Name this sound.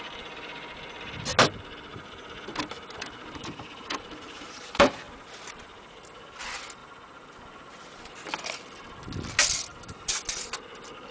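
gramophone motor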